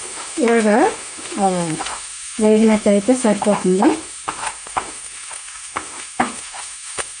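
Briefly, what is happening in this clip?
Egg and diced potatoes frying in a pan.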